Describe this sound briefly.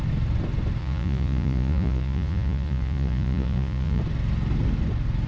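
Boat engine running steadily under way, with water rushing along the hull of the wooden boat.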